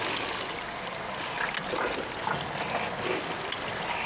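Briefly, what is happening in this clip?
Water sloshing and trickling.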